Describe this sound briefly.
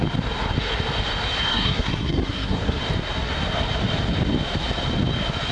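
Airbus A330's twin General Electric CF6 turbofans at takeoff thrust on the takeoff roll.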